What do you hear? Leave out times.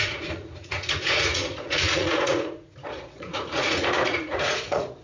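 Irregular scratchy rustling and scraping in bursts, from hands working a bobby pin into box braids.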